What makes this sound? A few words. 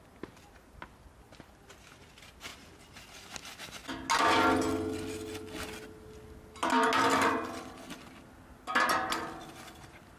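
charcoal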